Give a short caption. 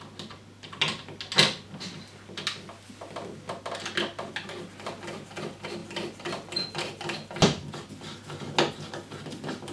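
Hand screwdriver driving the faceplate screws of a plastic double wall socket into its back box: irregular clicking and scraping of the blade in the screw heads, with a few sharper knocks.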